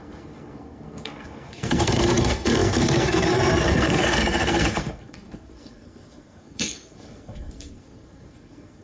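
Cardboard box being handled, rubbing and scraping against the surface for about three seconds, then a single sharp click about six and a half seconds in.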